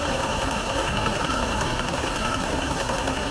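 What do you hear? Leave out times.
A 9.5mm cine projector running steadily: an even mechanical whirr from its motor and film transport, with a few steady hums.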